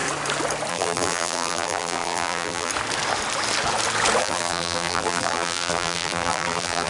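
Hooked steelhead thrashing and splashing at the surface of shallow river water, several separate splashes, the loudest about five and a half seconds in, over a steady rush of river water.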